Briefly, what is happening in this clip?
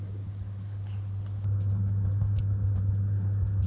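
A spoon spreading soft butter over rolled-out yeast dough.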